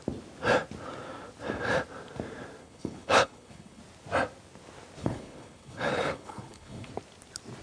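A person breathing heavily in short, uneven breaths, about five loud ones over several seconds.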